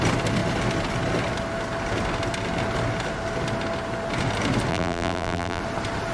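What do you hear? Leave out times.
Cabin noise of a vehicle driving a gravel road: tyres on gravel and the engine running, with a faint steady hum.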